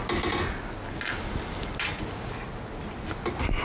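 A few light metallic clicks and taps from handling a galvanized steel garage door track section and a ratchet and socket: a quick cluster about half a second in, then single ticks spread out after.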